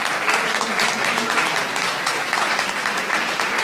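Audience applauding: a hall full of people clapping steadily.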